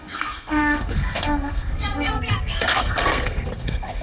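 People talking, with two sharp knocks from stone-building work, a shovel and rough stone blocks being handled, about one and a half and three seconds in; the second knock is the loudest.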